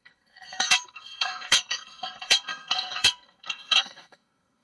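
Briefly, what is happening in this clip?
Homemade sliding hammer driving a steel pepper-support pipe into the ground.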